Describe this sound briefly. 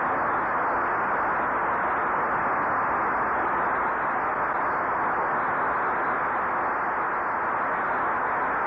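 Large audience applauding, a dense even clatter with no single claps standing out, muffled and dull as heard on an old recording that carries little treble.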